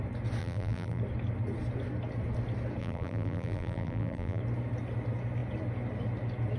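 Steady low hum with a constant fine bubbling of water, typical of the air-pump aeration in a brine shrimp hatching container.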